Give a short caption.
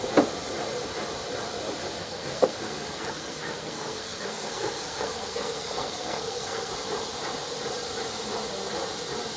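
Steam locomotives standing in a station, a steady hiss of steam over a steady hum.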